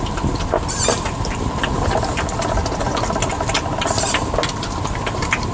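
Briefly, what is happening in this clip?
Two European badgers eating peanuts from a tray close by: a steady irregular patter of small crunching, clicking chews. A faint steady high hum runs underneath.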